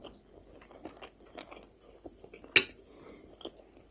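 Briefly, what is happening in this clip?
Close-up chewing of a mouthful of food.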